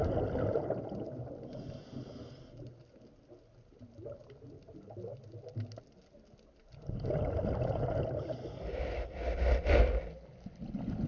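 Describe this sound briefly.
Scuba diver breathing through a regulator, heard through the underwater camera's housing.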